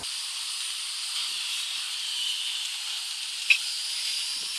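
Steady high-pitched hiss, with one short click about three and a half seconds in.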